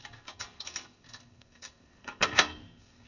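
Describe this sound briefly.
Light metal clicks and clinks of a tripod's leg brackets and screws being turned and tightened by hand.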